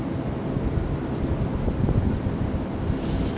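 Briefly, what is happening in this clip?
Wind buffeting the microphone with a steady low rumble.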